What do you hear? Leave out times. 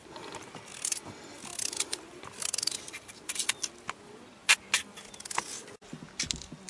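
Kitchen knives peeling and slicing raw potatoes by hand.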